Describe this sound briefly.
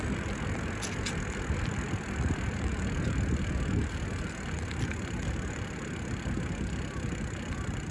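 Bicycle rolling along, heard from a camera on the bike: a steady low rumble and wind on the microphone.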